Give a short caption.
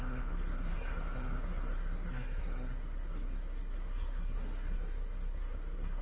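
Steady low outdoor rumble.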